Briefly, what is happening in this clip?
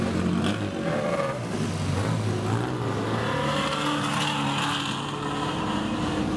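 A line of vintage race cars driving past one after another at parade pace. Their engines run loud, with the pitch rising and falling as each car passes and changes throttle.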